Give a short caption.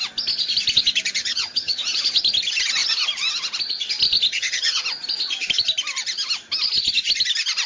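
Whistling duck (belibis) lure-call recording: a flock of many overlapping high, whistled calls, a dense chorus of short falling notes that runs on without a break.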